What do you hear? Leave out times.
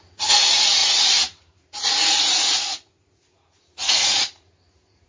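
Mosquito spray hissing out in three bursts.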